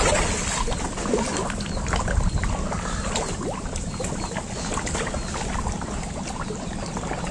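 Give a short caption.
Pond water splashing and trickling as a bamboo basket trap is dipped and moved through the shallows, with scattered small splashes.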